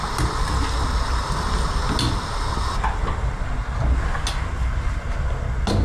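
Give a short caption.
Kitchen work at a counter: scattered clinks and knocks of a steel bowl, a glass jug and utensils, with water being poured.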